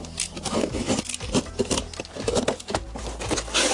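Cardboard shipping case being cut open with a utility knife and its flaps pulled back: an irregular run of short scrapes, clicks and cardboard rustles, with a brief louder rasp near the end.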